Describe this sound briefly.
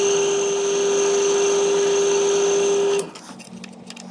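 Milling machine spindle turning a boring head, cutting a hole out to one inch.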